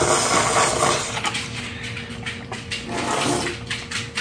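Slurping of udon noodles, one long slurp in the first second and a half and another around three seconds in, with small wet clicks and smacks of chewing between.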